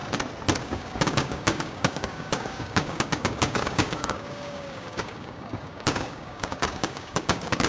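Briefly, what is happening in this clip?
Aerial fireworks display.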